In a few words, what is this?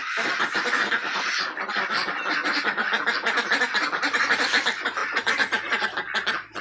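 duck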